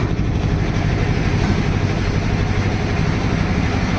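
A machine running steadily: an even, constant-pitched low hum under a broad hiss.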